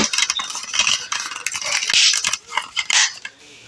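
Plastic DVD cases being handled and shuffled in a plastic storage bin: sharp clicks and knocks of case against case, with scraping rustles as they slide. The loudest knock comes about two seconds in.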